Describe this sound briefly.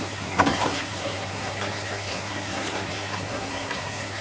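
Aquarium filter pump humming steadily while its outlet pours water into the tank, bubbling.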